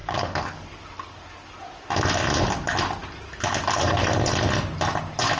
The same sound as the whoopee pipe, but made with a binaural microphone. This pipe has a very big illness and should consult a doctor !
Volmerange-les-Mines, France